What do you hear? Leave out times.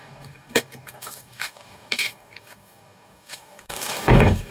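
Chef's knife tapping a few times on a bamboo cutting board as an onion is finely chopped.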